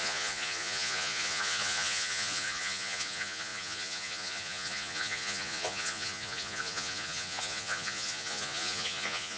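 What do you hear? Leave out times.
Katla fish heads sizzling steadily in hot mustard oil in a kadai, with scattered clicks and scrapes of a spatula as the heads are broken up in the pan.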